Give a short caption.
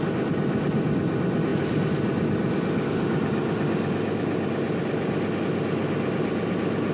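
A boat's engine running steadily, heard from on board, a constant even drone.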